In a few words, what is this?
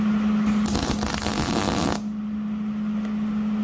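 welder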